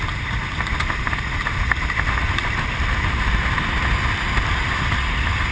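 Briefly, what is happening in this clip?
Honda VTR1000's V-twin engine running steadily while the motorcycle cruises along an open road, mixed with wind rush on the camera microphone.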